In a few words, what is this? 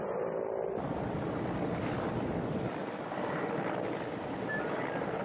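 wind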